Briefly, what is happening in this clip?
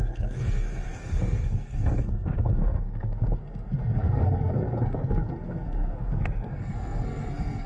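Scuba diver breathing through a regulator underwater: a hissing inhale.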